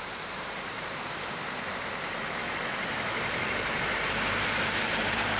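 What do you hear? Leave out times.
Steady rushing of a swollen, muddy flood river.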